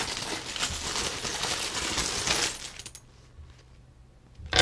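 Small casting charms rattling and clinking as they are shaken for about three seconds, then after a short pause a brief, louder clatter as they are cast out.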